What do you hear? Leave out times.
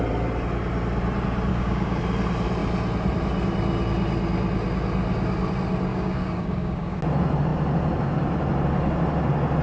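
Engine and road noise inside a truck's cab while driving.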